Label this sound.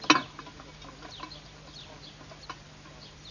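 tin can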